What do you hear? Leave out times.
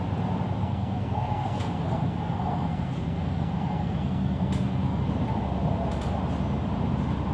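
MTR C-train electric multiple unit running at speed, heard from inside the carriage: a steady noise of wheels on rail and the train's motors, with no let-up.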